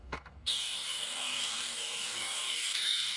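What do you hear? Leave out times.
Metal clicks, taps and ratcheting of hand tools working on a Razor MX500 frame during teardown.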